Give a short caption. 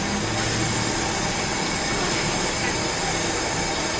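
Steady roadside street ambience: a continuous traffic and engine hum with faint background voices, and a few short knocks.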